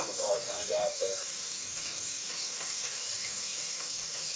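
Butter sizzling steadily in a stainless steel frying pan around a seared rockfish fillet and clams, with fresh garlic just added to toast.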